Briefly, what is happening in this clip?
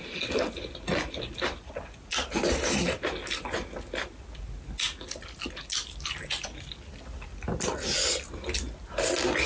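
Close-miked mouth sounds of a person eating: chewing and crunching mouthfuls of rice and chicken curry, with many small wet clicks. There are louder stretches of chewing now and then.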